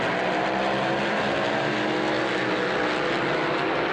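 Several racing superbikes running at high revs around the circuit, a few engine notes overlapping and shifting in pitch as they accelerate and change gear.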